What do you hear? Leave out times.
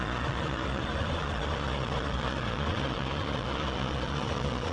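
DB Class 111 electric locomotive hauling a passenger train as it approaches, a steady rumble of wheels on rail that grows gradually louder.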